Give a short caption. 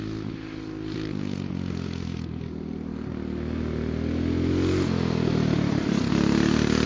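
Predator Ghost 212cc single-cylinder racing engine on a dirt kart at speed, its pitch rising and falling as the throttle comes on and off.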